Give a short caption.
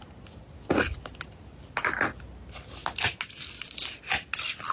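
Purple slime being squeezed and peeled out of a thin plastic cup by hand: irregular crinkling and crackling of the cup and sticky crackles of the slime, coming in bursts.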